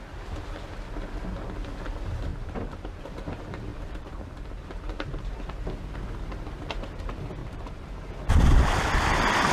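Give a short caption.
Water rushing along the hull of a 34-foot Colvin Saugeen Witch sailboat heeled under sail, with wind, in several cuts.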